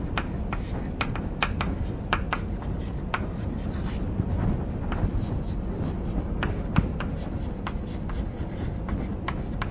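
Chalk writing on a blackboard: faint, irregular sharp taps and short scratching strokes as words are written.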